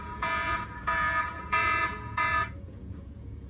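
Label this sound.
phone alarm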